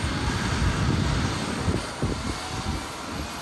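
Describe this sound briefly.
Airbus EC135 rescue helicopter's turbines and rotor running steadily, slowly growing louder.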